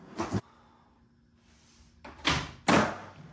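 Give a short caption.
Skateboard wheels rolling on a concrete garage floor, broken by repeated sharp pops and clacks as the board is snapped, lands and strikes a wooden ledge.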